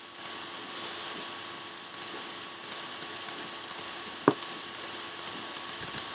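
Scattered clicks of a computer mouse and keyboard, about fifteen short sharp clicks spaced roughly half a second apart, over a faint steady hum.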